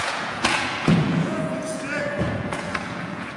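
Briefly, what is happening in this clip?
Hockey practice on an indoor ice rink: about a dozen sharp knocks and thuds at irregular intervals, pucks and goalie equipment striking each other and the boards, with indistinct voices in the background.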